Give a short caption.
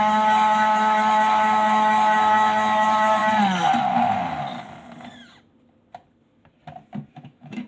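Countertop blender motor running steadily at high speed, blending fruit into juice.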